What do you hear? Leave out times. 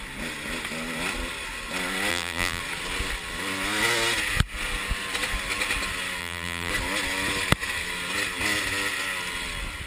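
300cc two-stroke enduro motorcycle engine revving up and down again and again as the throttle is worked along a bumpy trail. A few sharp knocks from the bike hitting bumps stand out above it.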